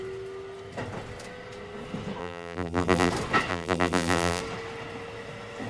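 JR West 223 series 2000 subseries electric train running, heard from on board: a steady inverter and traction-motor whine that steps up in pitch about half a second in, over wheel and rail rumble. In the middle, a loud clattering rush of track noise lasts about two seconds.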